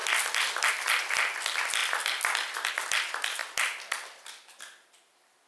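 Audience applauding, many overlapping hand claps that thin out about four seconds in and stop a second later.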